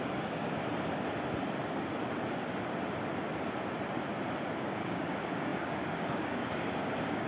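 A fast, muddy river rushing over rapids and a stony bed, a steady noise of running water.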